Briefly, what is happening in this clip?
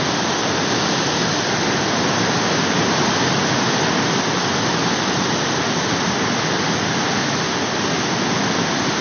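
Great Falls of the Potomac River running moderately high after heavy rain upstream: a steady, unbroken rush of floodwater pouring through the rapids.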